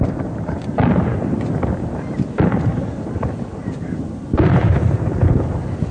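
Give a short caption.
Aerial firework shells launching and bursting: a series of sharp bangs at irregular intervals, some in quick clusters, each trailing off in a rolling echo.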